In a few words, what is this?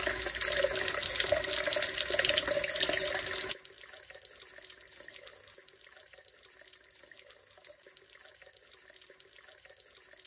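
water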